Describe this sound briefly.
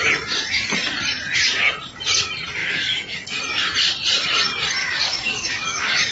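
Small wild birds chirping: many quick, high chirps overlapping throughout.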